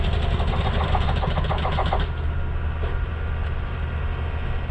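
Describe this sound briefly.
Railway track-maintenance machine's engine running steadily with a low hum.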